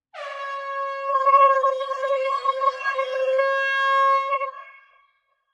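Vehicle air horn blowing one long, loud blast: a steady tone with a brief downward slide in pitch as it starts, held for about four seconds and then fading away over the last second.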